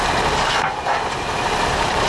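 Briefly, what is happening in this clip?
Front suspension of a 2011 Toyota 4Runner heard from underneath while driving: steady road and tyre rumble with occasional knocks from the front end. The owner suspected a bad lower control arm bushing; a new lower control arm, with its bushing and lower ball joint, cured the noise.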